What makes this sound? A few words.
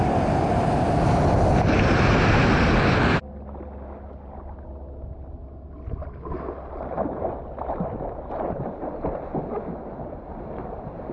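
ocean water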